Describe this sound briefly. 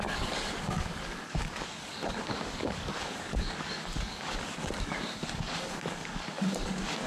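Mountain bike climbing a rough, stony dirt trail: tyres crunching over loose ground.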